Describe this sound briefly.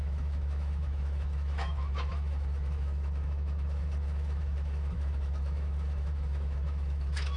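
Side-loader log truck's engine idling steadily.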